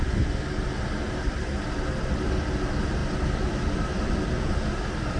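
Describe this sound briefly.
Steady low rumble and hum of the overnight car ferry Orange Ehime's engines and deck machinery, heard on the open deck, with a low gusty rumble of wind on the microphone.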